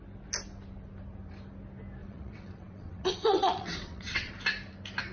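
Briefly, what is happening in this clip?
A young boy laughing.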